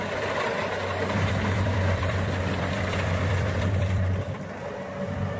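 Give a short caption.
Kubota DC70 rice combine harvester's diesel engine running steadily with its cutter and threshing gear working as the tracked machine crawls through soft, wet paddy.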